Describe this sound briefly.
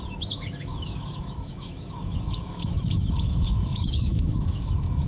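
Mixed wild birdsong: many birds chirping and twittering throughout.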